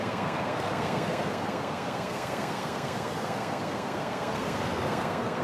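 Ocean surf washing onto a beach: a steady rush of breaking waves that eases slightly midway and builds again near the end.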